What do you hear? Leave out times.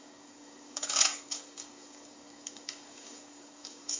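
Kitchen knife slicing raw cabbage held in the hand into fine shreds.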